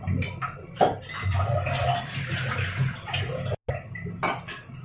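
Water running for about two and a half seconds, starting about a second in, with a few sharp clicks and knocks before and after it.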